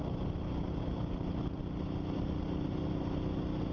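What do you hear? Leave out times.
Kawasaki Vulcan 900 Classic's V-twin engine running at a steady cruise under a heavy, even rush of wind.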